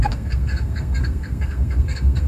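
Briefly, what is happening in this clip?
Chukar partridge calling.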